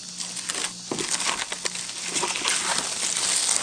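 Thin clear protective plastic film being peeled off a MaxxFan roof vent cover, crinkling and crackling irregularly as it is pulled away.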